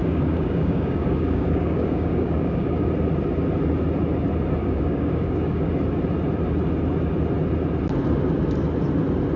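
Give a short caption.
Steady engine and airflow noise inside the cabin of an Airbus A320-200 airliner.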